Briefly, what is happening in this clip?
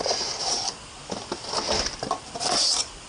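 Cardboard scraping and rustling as an inner cardboard box is slid out of a paperboard retail box, with a string of short clicks and taps.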